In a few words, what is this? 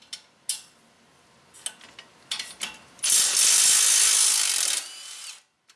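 impact wrench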